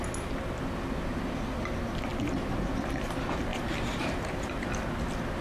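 A bulldog eating pieces of cake off a plate: irregular chewing and biting clicks, starting a couple of seconds in, over a steady low hum.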